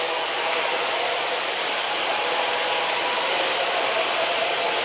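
Steady, even background hiss with a faint underlying hum of a few tones, unchanging throughout, with no monkey calls or distinct events.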